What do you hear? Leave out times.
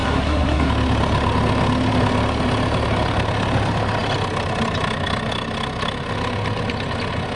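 Belarus MTZ-82 tractor's four-cylinder diesel engine running steadily under load while pulling a plough through frozen, snow-covered soil.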